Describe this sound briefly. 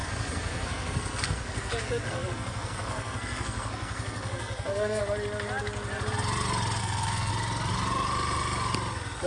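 Vehicle engines running with a steady low hum, motorcycles among them, while people talk in the background.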